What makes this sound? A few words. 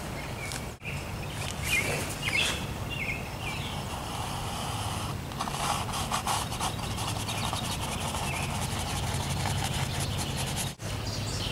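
paper towel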